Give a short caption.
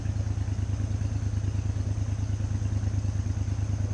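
A shallow-running boat's motor running steadily at cruising speed, a constant low drone with no change in pitch.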